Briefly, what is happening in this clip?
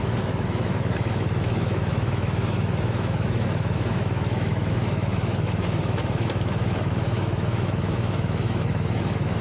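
A 6.5 hp engine running steadily, driving a spice-grinding mill under load as ground material pours out of the discharge chute.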